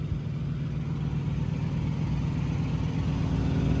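International semi truck's diesel engine running with a steady low drone, growing a little louder near the end.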